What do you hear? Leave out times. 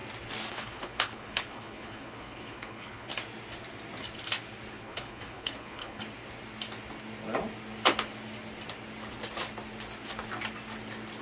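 Scattered small clicks and taps of a screwdriver and screw against a model airplane's plastic and foam fuselage as a screw is worked in and out, trying to get its threads to catch.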